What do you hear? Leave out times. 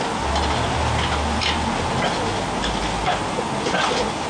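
Irregular light metallic clicks and ticks of a spanner working the brake pipe union nut at a car's rear drum-brake back plate.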